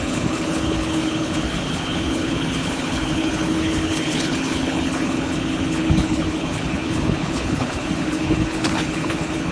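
Steady mechanical rumble with a low, even hum, and a few light knocks about five and a half to eight and a half seconds in.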